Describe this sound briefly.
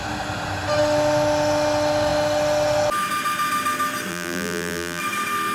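CNC router spindle running with a steady whine as the bit cuts grooves into a wooden door panel.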